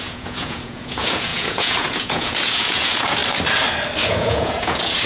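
Rustling and scraping with scattered light clicks, as of something being handled. It builds about a second in and is loudest over the last three seconds.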